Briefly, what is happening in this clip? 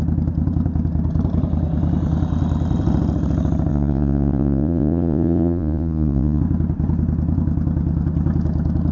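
Harley-Davidson Low Rider S V-twin running under way in traffic.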